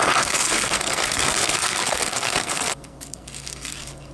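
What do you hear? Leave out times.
Kitchen handling sounds: clinks of glass and dishes and scattered knocks.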